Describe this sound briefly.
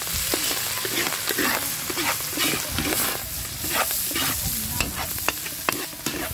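Metal ladle scraping and knocking against a large steel wok as giant freshwater mussel meat with garlic and onion is stir-fried, sizzling in hot oil.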